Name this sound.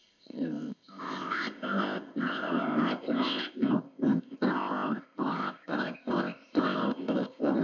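warthog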